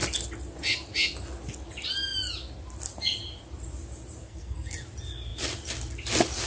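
A bird calls: one arched note with overtones about two seconds in, then a few shorter notes. Scattered clicks and a short rustle near the end come from fishing tackle being handled.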